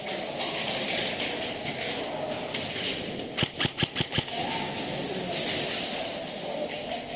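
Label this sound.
gunshots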